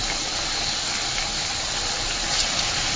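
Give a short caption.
Cowpeas, onions and green chillies sizzling in oil in an aluminium wok-style pan: a steady frying hiss with a few sharp clicks scattered over it.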